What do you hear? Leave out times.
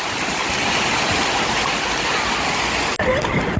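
Surf breaking and washing over the shallows as a steady rush of water.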